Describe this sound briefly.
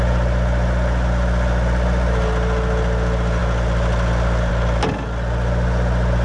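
Bobcat 751 skid steer's four-cylinder diesel engine running steadily.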